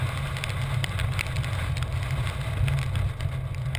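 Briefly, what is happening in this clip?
Kite buggy rolling fast over wet ground, heard as a steady low rumble of wind on the microphone and the wheels.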